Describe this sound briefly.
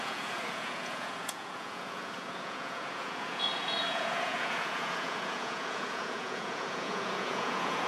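Steady outdoor background noise.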